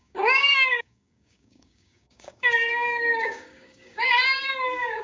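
Ginger cat meowing three times: a short arched call, then two longer, steadier ones.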